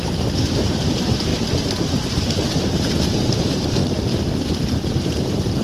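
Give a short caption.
Steady rush of wind buffeting the microphone and water noise from a moving boat.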